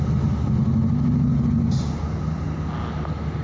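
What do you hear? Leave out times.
Steady low drone of a ship's engines and machinery running as the vessel moves slowly.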